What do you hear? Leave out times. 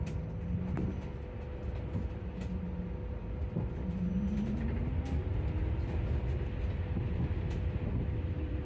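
Electric bus traction motor whining inside the passenger cabin over low road rumble and a steady hum.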